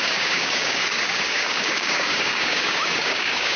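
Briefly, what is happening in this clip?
River water flowing steadily.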